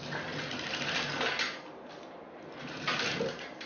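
Hand chain of a 3-ton chain hoist being pulled hand over hand under a heavy load, the chain rattling and clicking rapidly through the hoist. It swells twice and cuts off near the end.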